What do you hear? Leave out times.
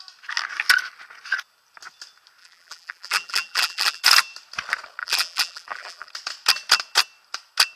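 Paintball marker firing.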